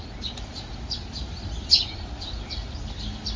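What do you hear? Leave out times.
Small birds chirping.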